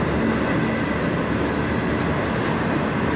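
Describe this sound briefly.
Autorack cars of a freight train rolling past on the track: a steady, even noise of steel wheels on rail, with a faint steady high tone running through it.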